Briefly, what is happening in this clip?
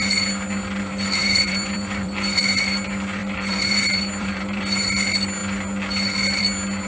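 Metal lathe running, turning a friction-clutch pulley while a single-point tool takes a light skim of a thou or two off its friction surface to clean up a high spot that made the clutch drag.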